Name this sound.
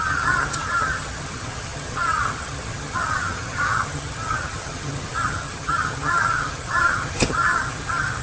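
crow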